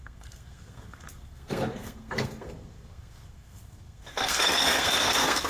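Black plastic garbage bag full of empty cans and bottles rustling and clinking as it is grabbed and lifted, starting loudly about four seconds in. Before that, two short rattles about two seconds in.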